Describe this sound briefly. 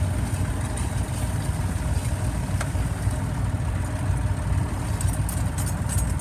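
Small vintage tractor engine running steadily under load while it pulls a two-furrow mounted plough through the soil.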